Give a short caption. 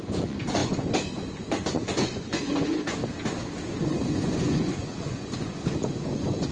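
Passenger train running along the track: a steady rumble of coach wheels on rails with many short clicks over the rail joints.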